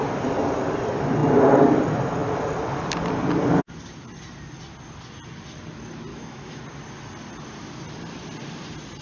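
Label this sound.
fire engine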